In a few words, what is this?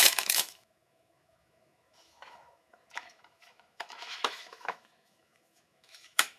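packaging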